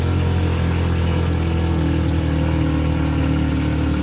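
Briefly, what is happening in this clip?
The engine of the vehicle carrying the camera runs steadily as it drives along.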